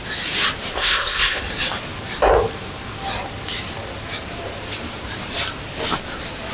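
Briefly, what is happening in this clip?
Short squeaking and rubbing strokes on a whiteboard.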